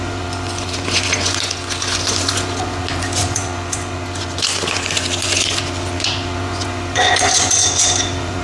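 Light metallic clicks and rattles of a caged roller thrust bearing and its washer being handled and slid onto a steel screw, with a busier patch of clicks a little before the end, over a steady low hum.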